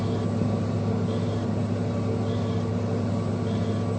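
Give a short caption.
Roland UV flatbed ink printer running mid-print, laying colour ink onto metal pin blanks.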